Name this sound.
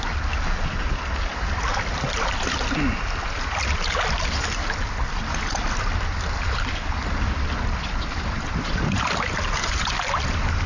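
water splashing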